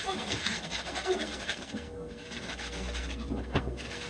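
Aerosol spray paint can hissing faintly in short bursts of a second or two, with brief pauses about one and a half seconds in and near the end, and a light knock of the parts being handled.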